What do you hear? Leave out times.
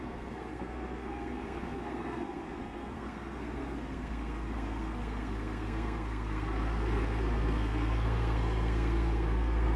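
Diesel engine of a Hino dump truck loaded with soil, pulling up a dirt road. It grows steadily louder.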